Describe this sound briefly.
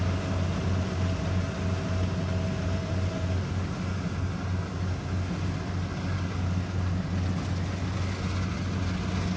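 Diesel engine of a tracked rice combine harvester running steadily under load while it cuts and threshes rice, a constant low engine hum under a dense, even mechanical noise.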